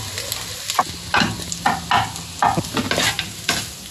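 Wooden spatula scraping and knocking against a wok as rice is stirred and its lumps broken up, in irregular strokes about two a second, over a faint sizzle.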